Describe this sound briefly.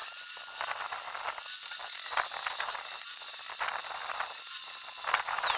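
Electric angle grinder with a flap disc grinding down weld seams on metal tubing, a high steady whine over the scrape of the disc on the metal.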